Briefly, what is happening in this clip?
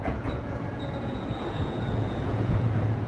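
A JR East E231-series Yamanote Line electric commuter train pulling in alongside the platform.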